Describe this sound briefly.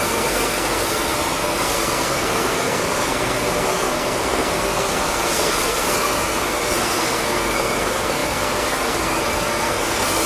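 Gas welding torch flame hissing steadily as it is played on a bell, heating the metal for silver brazing of its cracks.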